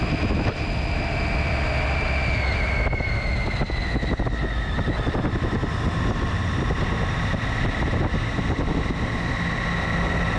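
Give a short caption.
Onboard sound of a 2017 Triumph Tiger XCx three-cylinder adventure motorcycle under way: steady engine drone with road and wind noise.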